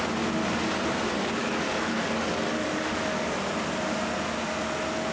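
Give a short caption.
An engine running continuously.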